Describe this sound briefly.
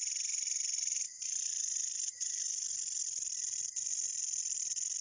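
Long-horned grasshoppers (katydids) singing.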